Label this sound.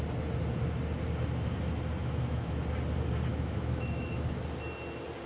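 backup alarm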